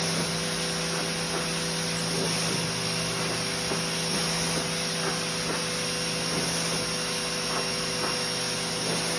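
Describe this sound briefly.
Pressure washer running steadily: a motor-driven pump hums under the hiss of water spraying from the wand onto a rug to flood it.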